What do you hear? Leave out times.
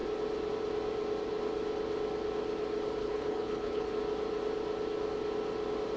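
The running 2500-watt ZVS induction heater rig gives a constant hum with a whir, one strong steady tone over several fainter ones. It is under load, its pancake work coil heating a coffee-can lid red-hot at about 12 amps.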